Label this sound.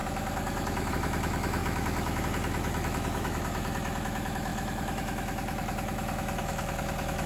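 diesel engine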